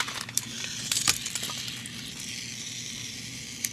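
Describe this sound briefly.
Plarail Ashima toy locomotive held in the hand, its battery motor running with a steady high whir while the wheels spin freely.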